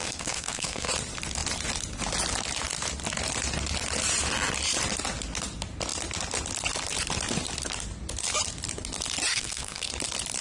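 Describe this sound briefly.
Plastic biscuit packaging crinkling and rustling continuously as it is handled, a dense run of crisp crackles. It comes from a twist-tied outer bag and a small Julie's Peanut Butter biscuit wrapper.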